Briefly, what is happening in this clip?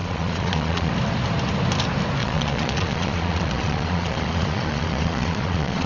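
Steady rain falling, an even hiss with a low rumble underneath.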